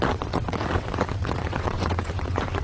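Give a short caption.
Steady rain pattering on an umbrella overhead: a dense, even crackle of individual drops hitting the canopy, with a low steady rumble underneath.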